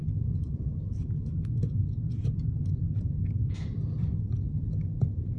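Scattered small clicks and brief light rustling as wires are pushed and pressed into a metal airsoft gearbox shell by hand, over a steady low hum.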